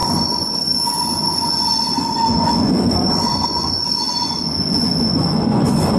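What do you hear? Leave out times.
Railjet passenger coaches rolling slowly round a curved station track, their wheels giving a steady high-pitched squeal over the rumble of the train.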